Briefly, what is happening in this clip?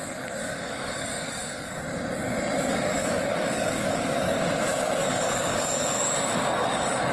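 Radio-controlled model de Havilland Vampire jet taking off.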